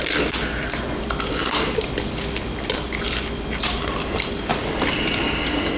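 Two people biting into and chewing pizza rolls dipped in sour cream, faint scattered crunches. The pizza rolls are hard, possibly from being microwaved a little too long.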